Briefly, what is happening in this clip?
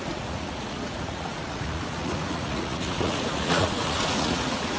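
Ocean surf.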